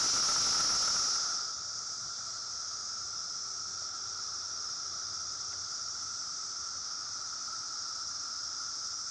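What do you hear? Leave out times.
Cicadas singing: a continuous, shrill, high-pitched buzz that holds steady.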